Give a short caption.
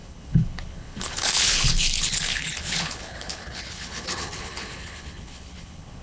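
Foil wrapper of a hockey card pack crinkling and tearing as it is opened, in uneven bursts of rustling, with a few sharp knocks from handling.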